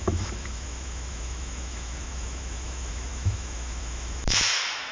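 A single .22 rifle shot about four and a half seconds in, sharp and loud, its echo dying away over about half a second. Before it, only a faint low rumble.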